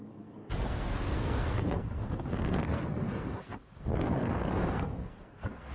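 Skydiving freefall wind rushing hard over an action camera's microphone. It starts suddenly about a second in, as he leaves the aircraft, and keeps on loudly, with two short dips.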